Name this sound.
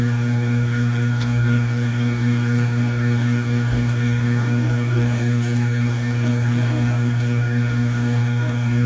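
hum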